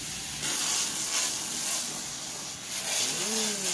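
Davis ProPet Washer sprayer spraying shampoo-mixed water into a dog's coat at close range: a steady hiss that grows louder about half a second in.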